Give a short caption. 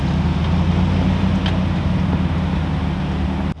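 Jeep engines running at low speed on a rocky trail, a steady low rumble, with a few faint clicks.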